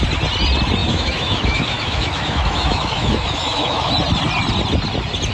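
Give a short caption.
Large flock of black birds calling all at once: a dense chatter of many overlapping short chirps and squeaky rising and falling calls, over a low rumble.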